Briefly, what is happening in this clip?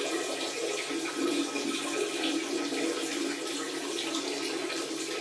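A steady stream of running, splashing water, a wee noise, with a low steady hum underneath.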